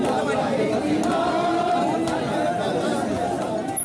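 Voices of a large crowd walking in procession: overlapping chatter with some drawn-out, chanted voices. A sharp click comes at the very end.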